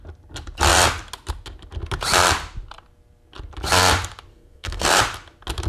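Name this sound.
impact wrench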